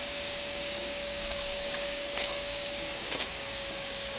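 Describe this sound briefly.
A child drinking from a small plastic Yakult bottle.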